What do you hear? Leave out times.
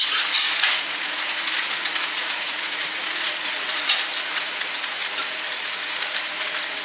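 Vegetables sizzling on a steel teppanyaki griddle, with scattered clicks of the spatula and fork against the plate over a steady low hum.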